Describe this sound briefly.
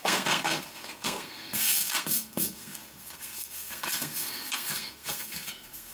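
Clinks and knocks of a steel press punch being set onto a thin metal sheet over a paper die.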